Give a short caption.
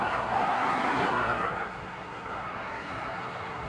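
Motorway traffic passing close by: lorries and cars going by one after another, their tyre and engine noise swelling and fading several times.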